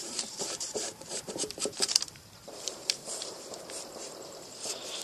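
Light, irregular clicks and taps of a paintbrush and a small rock being handled on a newspaper-covered table, busiest in the first two seconds. A faint steady background noise comes in about halfway.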